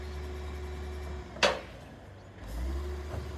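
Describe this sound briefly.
Old Isuzu rear-loader garbage truck running at the kerb, its engine a steady low hum under a whine that cuts out and comes back as the rear lifter tips wheelie bins.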